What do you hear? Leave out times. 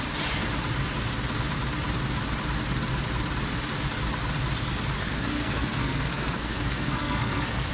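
Gas-fired tilting crucible aluminum melting furnace running as it slowly tilts on its hydraulic cylinders: a loud, steady industrial noise with a constant hum.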